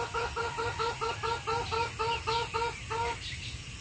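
A bird calling faintly: a fast, even run of short repeated notes, about five a second, that stops a little over three seconds in.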